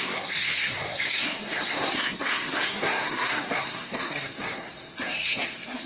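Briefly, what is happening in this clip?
Long-tailed macaques vocalizing.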